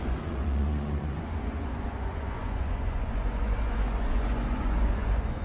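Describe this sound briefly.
City street traffic: a steady rumble of engines and tyres, with vehicles passing close several times.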